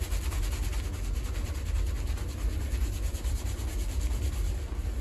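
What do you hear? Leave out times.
Fingers scrubbing a shampoo-lathered scalp: continuous wet rubbing of hands through foamy hair, over a steady low rumble.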